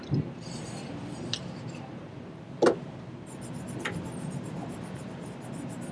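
Colored pencil shading paper in quick, even back-and-forth strokes, starting about three seconds in. Before that, a few sharp knocks, the loudest about two and a half seconds in.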